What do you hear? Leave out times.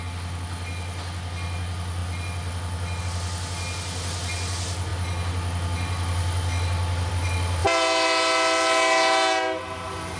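Two EMD SD70M diesel locomotives hauling a freight train approach, their engine rumble growing steadily louder.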